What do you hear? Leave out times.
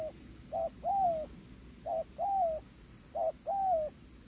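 Spotted dove cooing.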